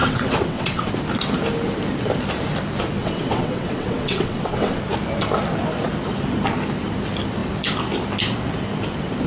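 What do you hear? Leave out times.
Close-up eating sounds of a meal of rice and fish curry eaten by hand.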